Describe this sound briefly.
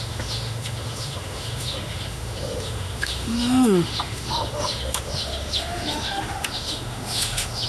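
Chickens.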